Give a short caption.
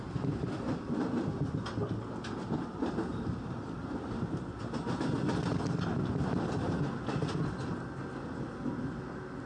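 Korail 1000-series rheostat-control electric train running at speed, heard from inside the passenger car: a steady rumble of the wheels on the rails with frequent clicking clatter over the rail joints.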